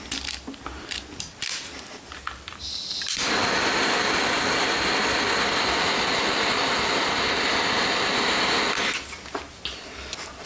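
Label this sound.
heat gun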